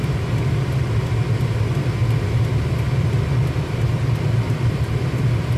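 A steady low engine rumble at idle, heard from inside a stopped car's cabin, with no change in pitch or level.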